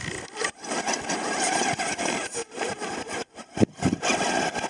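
RC rock crawler climbing a loose, stony slope: its small electric motor and gears whirring in stop-start spurts as the tyres scrabble and crunch over gravel, with a few sharp clicks of stones.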